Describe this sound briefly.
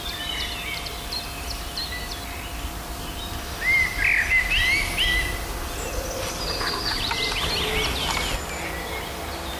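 Small songbirds calling: scattered thin chirps and whistles.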